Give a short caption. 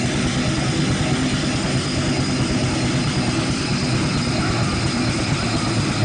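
Steam traction engine chuffing.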